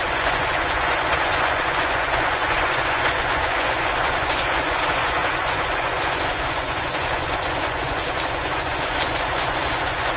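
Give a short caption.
Snowstorm ambience: a steady hiss of wind and blowing snow, with faint scattered clicks throughout.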